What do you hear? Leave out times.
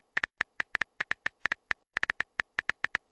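Phone-keyboard typing clicks from a texting app.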